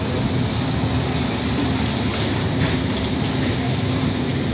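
Passenger train running alongside a platform, heard from on board at the open door: a steady rumble of wheels on rail with a faint low hum that comes and goes.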